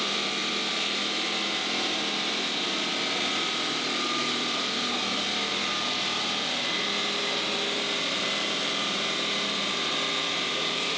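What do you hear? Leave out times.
Saw heads of a Breton Huracan stone-cutting machine running and cutting a 12 mm ceramic slab with water-cooled blades: a loud, steady mix of motor whine and the hiss of blades grinding through the ceramic.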